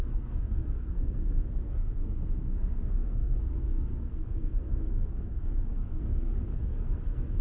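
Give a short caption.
Steady low rumble on the open deck of the passenger ferry Suzuran running at about 50 km/h: wind on the microphone blends with the ship's engine noise and the rush of its wake.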